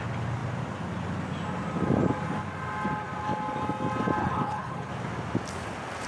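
A heavy truck's engine rumbling as it crosses the railroad tracks, with several loud clunks. In the middle, a distant train horn sounds a steady multi-note chord for about two seconds.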